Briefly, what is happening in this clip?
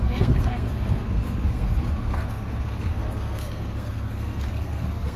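Shuttle bus engine idling at the stop with its door open, a steady low rumble, while people talk close by.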